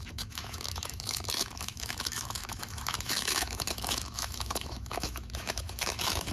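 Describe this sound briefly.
A foil Pokémon booster pack wrapper being torn open and crinkled by hand, in irregular crackling rustles.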